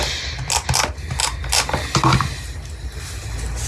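Paper and cardstock being handled and shifted across a cutting mat: a run of short paper rustles and light taps, with one louder knock about two seconds in, then quieter.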